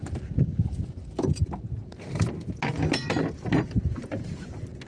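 Irregular knocks and thuds of a large gaffed fish and a metal gaff hook against a boat deck. A brief metallic clink comes about three seconds in.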